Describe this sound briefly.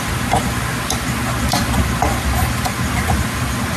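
Small slide switches on an FPGA development board being flicked one after another. They make a series of faint, irregularly spaced clicks, about a dozen in all.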